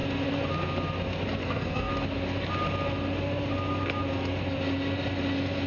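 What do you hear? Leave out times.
Caterpillar 345D hydraulic excavator running steadily while digging, diesel engine and hydraulics giving a steady drone with a constant whine. A backup alarm beeps in three or four spells of regular beeps.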